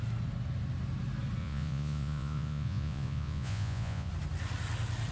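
Pressure washer running steadily. About three and a half seconds in, the hiss of its spray blasting mud off an ATV joins in.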